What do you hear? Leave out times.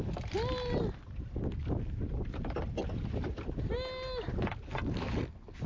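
Wind buffeting the microphone over a steady low rumble while a wet nylon trammel net is hauled into the boat, with many short rustles and knocks of net and floats against the hull.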